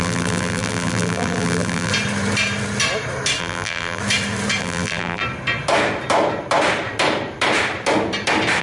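Hammer striking the steel frame of a tractor trolley: light metallic taps from about one and a half seconds in, then loud ringing blows about two a second from about five and a half seconds in. A steady low hum runs under the first half.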